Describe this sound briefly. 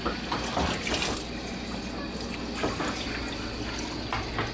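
Water running from a kitchen sink's pull-out sprayer hose over a dog being bathed in the sink, with a few short sharp clicks.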